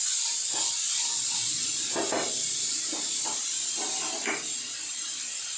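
Wooden spatula scraping and knocking against a kadai as grated onion, carrot and cabbage are stir-fried, over a steady soft sizzle. The strokes come in a handful of short scrapes, the loudest about two seconds in, and stop a little past the middle, leaving only the sizzle.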